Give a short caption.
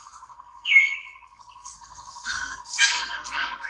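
High-pitched animal calls.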